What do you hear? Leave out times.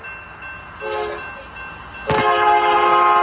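Union Pacific freight locomotive's air horn sounding for a grade crossing.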